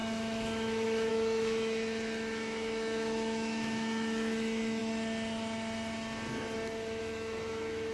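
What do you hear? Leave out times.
Hydraulic baler's electric motor and hydraulic pump running, a steady loud hum with a whine above it that wavers slightly.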